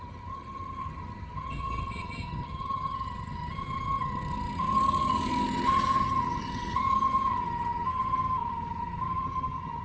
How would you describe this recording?
Ambulance voice, Various sounds on the street, Traffic Sound, Bicycle brake sound, Trumpet, Brakes sound, Footsteps, Bicycle Sound, Motor vehicle sound, Binaural recording, Zoom H6+ Soundman OKM II